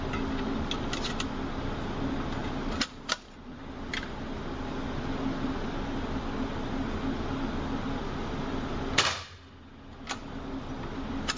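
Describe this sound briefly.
Lee Enfield No.4 Mk.1 rifle firing a .32 H&R round through a .303 chamber adapter.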